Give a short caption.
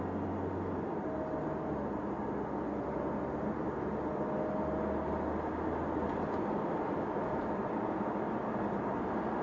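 Inside the cabin of a 2005 Audi A4 on the move.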